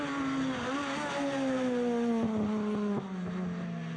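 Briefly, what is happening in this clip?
VW Golf GTI hillclimb race car engine at high revs.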